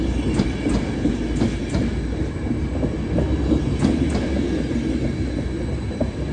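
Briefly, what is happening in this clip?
Intercity passenger coaches rolling past, with a steady rumble and scattered sharp clicks of wheels over rail joints.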